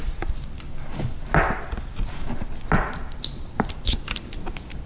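Small plastic clicks and knocks from fingers working at a motorcycle taillight wiring connector, trying to release its locking clip and pull it apart. There are two sharper knocks, about a second and a half and three seconds in.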